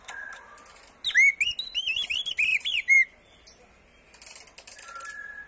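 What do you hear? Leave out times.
Oriental magpie-robin (kacer) singing.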